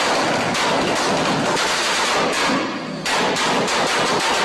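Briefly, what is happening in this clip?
Very loud BMW E30 sedan engine and exhaust, crackling with rapid backfire pops as unburnt fuel ignites and flames shoot from the exhaust.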